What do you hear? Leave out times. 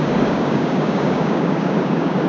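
Rushing whitewater of a glacial river's rapids heard from a canoe running them.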